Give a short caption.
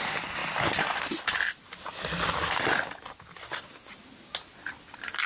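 Small plastic toys being handled and moved across a carpet.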